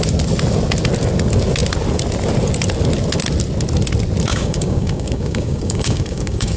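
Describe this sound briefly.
Wood fire in a fireplace crackling.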